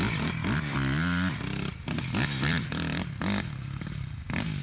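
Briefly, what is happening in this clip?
Off-road dirt bike engines running and revving up and down over and over.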